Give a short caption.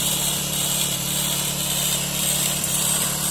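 Well-drilling rig machinery running steadily with a rhythmic mechanical beat.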